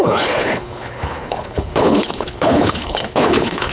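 Hammer blows on cracked glass held together by 3M security window film, each with a crunch and clink of glass. About four strikes, roughly one every 0.7 seconds, starting about two seconds in. The film keeps the shattered pane from giving way.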